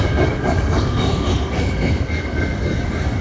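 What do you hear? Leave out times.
Union Pacific freight cars rolling past close by with a steady rumble and clatter of wheels on the rails.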